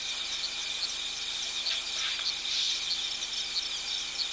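Night insect chorus: crickets trilling steadily at a high pitch, with short higher chirps repeating a couple of times a second.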